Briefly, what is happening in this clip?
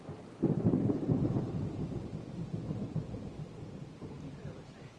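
Heavy thunder from a thunderstorm.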